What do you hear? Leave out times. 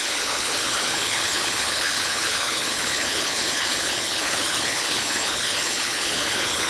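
Dyson Supersonic hair dryer running on a steady setting, a constant rush of blown air.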